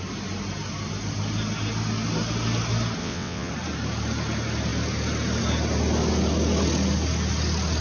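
Steady low engine hum from a running motor, with a soft hiss over it; its pitch drops slightly about three seconds in.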